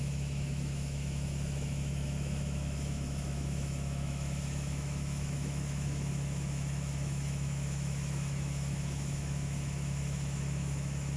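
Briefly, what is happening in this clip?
Engine of a small wooden motorboat running steadily under way, a constant low drone with no change in speed, over the wash of water and wind.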